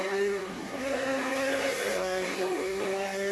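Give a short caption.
A 2016 Suzuki GSX-R 750's inline-four, breathing through an M4 shorty slip-on with the catalytic converter deleted, running on a dyno.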